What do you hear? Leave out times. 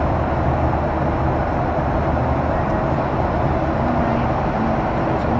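Steady airliner cabin noise in flight: the constant drone of the jet engines and airflow, with a strong low hum. Indistinct voices can be heard faintly at times.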